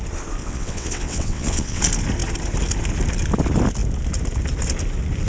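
Mountain bike rolling fast down a loose dirt and gravel trail: wind buffeting the microphone, tyres crunching over stones, and the bike clattering over bumps in a string of short knocks, most densely about three and a half seconds in.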